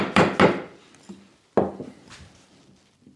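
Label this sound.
mallet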